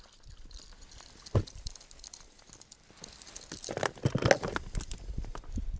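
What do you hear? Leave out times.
Knocking, flapping and rustling as a hooked crucian carp is swung into an inflatable boat and taken in hand.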